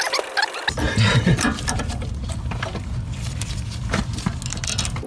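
Irregular light clicks and taps of hand tools and small metal parts being handled while the brake line bracket is bolted back on the front suspension.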